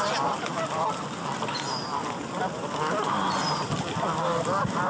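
A large flock of Canada geese calling, many short overlapping calls, with one louder call near the end.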